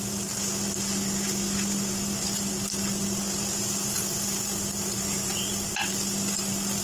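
Spring rolls sizzling steadily in shallow oil in a nonstick frying pan. Metal tongs click sharply against the pan a few times as the rolls are turned, loudest about five and a half and six and a half seconds in. A steady low hum runs underneath.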